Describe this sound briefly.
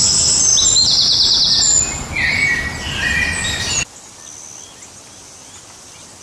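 A run of cut-together animal sounds.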